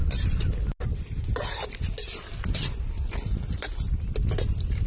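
A metal ladle stirring and scraping through a thick goat intestine and blood fry in a large black kadai, with the food sizzling. The scrapes come irregularly, about one or two a second.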